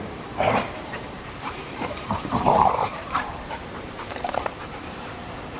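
Two Labrador retrievers play-fighting, giving short growls and whimpers in irregular bursts, loudest about halfway through. The sounds are play, not real aggression.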